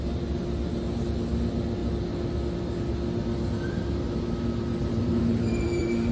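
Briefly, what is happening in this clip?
Hydraulic metal scrap baler running.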